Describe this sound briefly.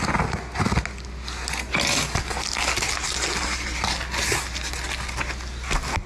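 Bubble wrap and plastic packing crinkling and crackling as hands handle a cardboard box, with irregular scrapes and knocks of the cardboard.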